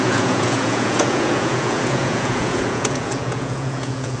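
Steady fan noise from a walk-in refrigerated cooler, with a low hum under it, growing fainter near the end. Two sharp clicks come about a second in and about three seconds in.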